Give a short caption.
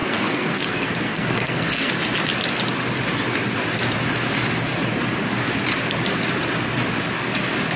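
Aluminium-foil wrapper of a dark chocolate bar crinkling and crackling as it is handled.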